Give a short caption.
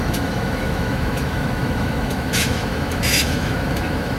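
Diesel locomotives running at low power, a steady low rumble.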